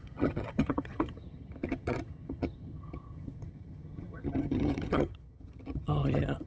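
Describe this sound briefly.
Clicks, knocks and light clattering from a roof-rack crossbar and its plastic-and-metal feet being handled and set into place on a car's roof and door frame. The sounds come in irregular clusters over a low steady rumble.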